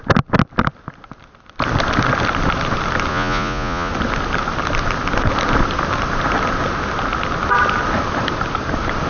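Rain and wet-road noise muffled by a waterproof camera case on a moving bicycle. A few sharp knocks come first. About one and a half seconds in, a steady hiss starts suddenly and runs on, full of small ticks from drops striking the case.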